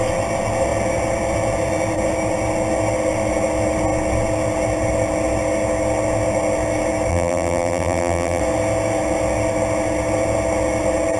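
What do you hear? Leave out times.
Single Pratt & Whitney PT6A turboprop engine and propeller of a Cessna Grand Caravan at low taxi power, heard from inside the cockpit: a steady drone and whine with several held tones.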